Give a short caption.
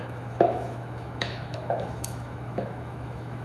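A clear plastic mixing cup knocked and scraped against a plastic bucket while epoxy resin is emptied from it: a string of light, irregular taps and clicks. A steady low hum runs underneath.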